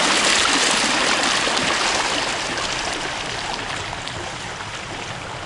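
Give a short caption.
Water rushing and splashing along the hull of a canoe moving on a river.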